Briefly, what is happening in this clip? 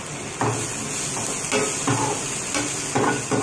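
Chopped onions and tomatoes sizzling in oil in a nonstick frying pan.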